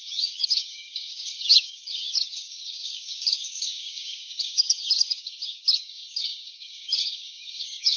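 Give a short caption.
Dense chorus of many small birds chirping and twittering rapidly at a high pitch.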